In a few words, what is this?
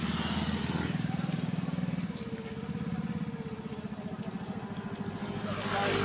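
vehicle engine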